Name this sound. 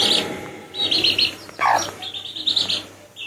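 chicks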